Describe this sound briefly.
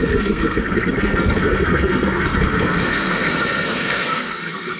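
Scuba diver breathing through a regulator underwater.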